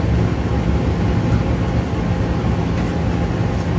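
Steady low room hum, with a few faint clicks and light knocks as hard drives in plastic caddies are handled and locked into the bays of a metal server chassis.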